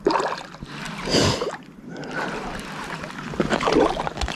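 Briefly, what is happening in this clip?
A hooked smallmouth bass splashing and thrashing at the water's surface as it is reeled in.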